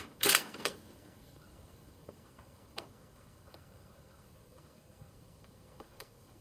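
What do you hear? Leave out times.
A single shot from a 6.5mm Carcano M38 short rifle firing a cast-bullet load.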